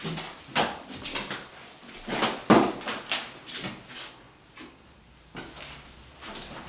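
Footsteps and scuffs on a bare floor littered with fallen plaster debris, an irregular run of knocks and crunches, loudest about two and a half seconds in.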